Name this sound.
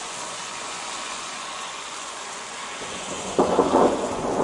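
thunderstorm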